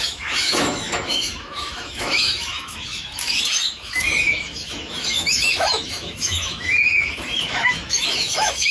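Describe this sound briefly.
Aviary parrots chirping and chattering: many short, high calls scattered throughout, some with quick little up-and-down glides.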